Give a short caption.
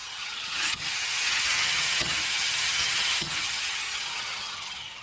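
Sawzall reciprocating saw cutting off the screws that hold redwood fence rails to a post: a loud, harsh, steady buzz with a motor whine.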